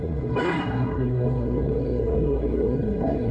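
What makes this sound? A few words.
car horn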